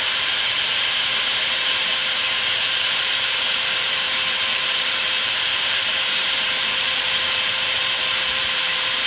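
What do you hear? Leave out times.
Sandpaper rubbing on a metal workpiece spinning in a small lathe's collet chuck: a steady hiss over the machine's constant motor whine.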